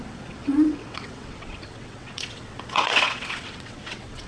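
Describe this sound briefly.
Biting into crusty baguette.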